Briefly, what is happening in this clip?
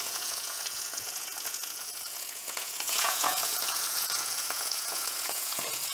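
Chicken pieces sizzling as they are seared in hot oil on medium-high heat in a stainless steel sauté pan.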